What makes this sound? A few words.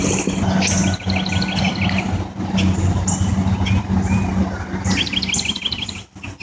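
bird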